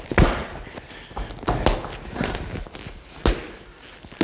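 Boxing gloves smacking as punches land in sparring: four loud, sharp smacks spaced about one to one and a half seconds apart, with fainter knocks of feet shuffling on the foam mat between them.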